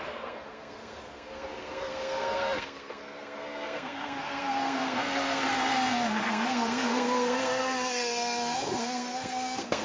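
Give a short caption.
Renault Clio rally cars driven flat out, engines revving high and dropping at each gear change as they pass one after another.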